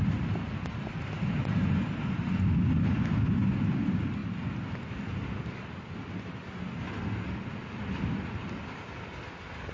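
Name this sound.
thunderstorm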